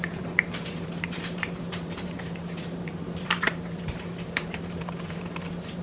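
Light, irregular clicks and taps of chopsticks and then a spoon against a rice bowl and a plastic rice-ball mould as salmon-flaked rice is mixed and scooped, with a sharper pair of taps about three seconds in. A steady low hum runs underneath.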